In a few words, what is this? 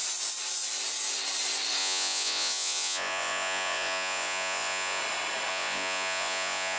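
angle grinder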